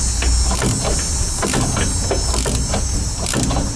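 Hand ratchet clicking as it turns out a loosened wheel bearing hub bolt, with a short burst of clicks about once a second on each stroke, over a steady low hum.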